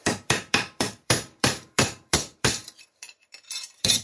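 Ball-pein hammer striking a MIG-welded steel sheet on the anvil of a bench vice, steady blows about three or four a second. The blows break off for about a second late on, then start again. This is planishing the weld: tapping directly on the bead stretches it back out to take out the shrinkage distortion.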